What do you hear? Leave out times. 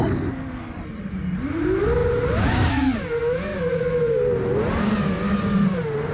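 iFlight Nazgul Evoque F5 five-inch FPV quadcopter's motors and propellers whining, the pitch rising and falling constantly with the throttle.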